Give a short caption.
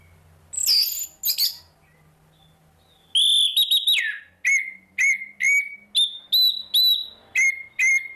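Orange-headed thrush (anis merah) singing loudly in bouts of quick whistled phrases, several notes sliding down in pitch.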